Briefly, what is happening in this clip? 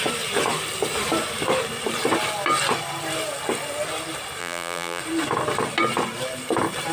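Wooden spatula stirring and scraping an onion-tomato spice masala frying in oil in a metal pot: a steady sizzle with frequent irregular knocks and scrapes of the spatula against the pot.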